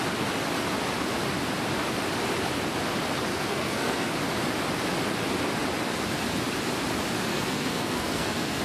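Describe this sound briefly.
Water rushing over a mill weir and down a rocky waterfall: a loud, steady rush of falling water.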